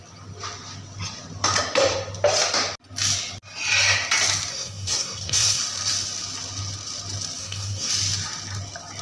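Steel spatula scraping and knocking on a flat tawa as a sandwich is slid under and flipped, then ghee sizzling steadily under the toasting bread.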